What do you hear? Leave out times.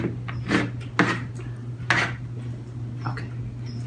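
A few short, sharp knocks and scuffs on a kitchen table, spaced irregularly, as a piece of food is set down, over a steady low hum.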